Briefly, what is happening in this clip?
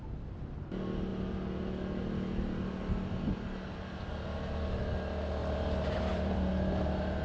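An engine idling steadily with a low, even hum.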